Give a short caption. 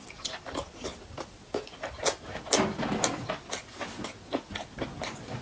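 Close-miked wet chewing of a person eating oily mutton fat curry and rice by hand, with many small sharp mouth clicks.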